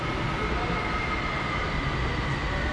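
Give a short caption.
Steady machinery noise in an aircraft maintenance hangar: a constant low rumble and hiss with faint whining tones that slowly drift lower in pitch.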